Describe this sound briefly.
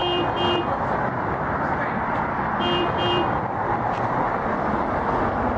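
Steady highway traffic noise from multi-lane traffic.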